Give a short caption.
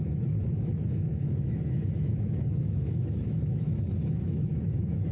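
Steady low rumble of an airliner cabin in the climb after takeoff: jet engines and rushing air heard through the fuselage.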